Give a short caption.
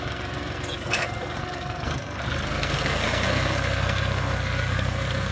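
John Deere 5045D tractor's three-cylinder diesel engine running under load as it pulls a disc plough through overgrown grass.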